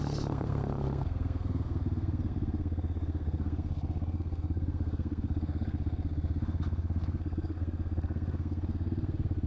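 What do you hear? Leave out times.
Honda CRF230F dirt bike's single-cylinder four-stroke engine running at a fairly steady speed as the bike is ridden.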